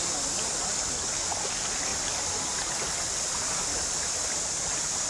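Steady rush of river water flowing over a shallow stone crossing, with a low rumble beneath it.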